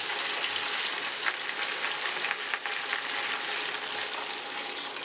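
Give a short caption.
Washed, still-wet beef liver pieces sizzling in hot oil in a stainless steel pot. The dense sizzle starts all at once as the liver hits the oil and carries on steadily. A wooden spoon stirs the pieces, giving a few light knocks.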